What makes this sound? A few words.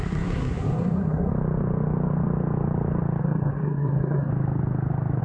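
motorcycle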